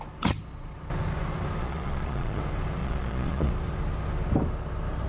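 A pneumatic framing nailer fires once about half a second in, driving a nail into a wooden fascia board. From about a second in, a steady engine drone runs underneath, with a couple of faint knocks.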